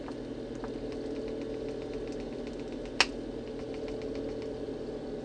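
Steady hum of running electric cooling fans, with two short sharp clicks, one about two and a half seconds in and one near the end, as soil is poured from a plastic cup.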